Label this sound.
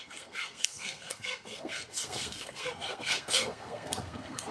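wood scraping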